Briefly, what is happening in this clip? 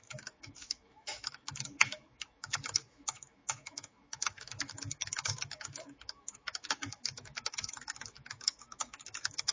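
Typing on a Riskeyboard 70 hall-effect keyboard with 3D-printed magnetic separation switches and multi-material PETG keycaps with 1.35 mm walls: a fast, continuous run of key clicks broken by a few short pauses.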